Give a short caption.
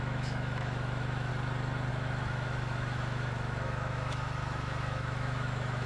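Walk-behind petrol yard scraper's small lawnmower-type petrol engine running steadily at an even speed.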